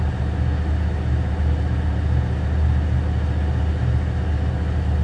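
A steady low background hum, unchanging, with no other sound.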